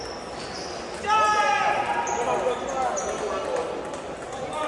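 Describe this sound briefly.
Table tennis ball clicking off bats and table in a rally, over a constant murmur of voices echoing in a large hall, with short high squeaks.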